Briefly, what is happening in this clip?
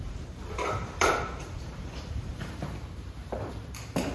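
A few scattered soft knocks and bumps over a low steady hum.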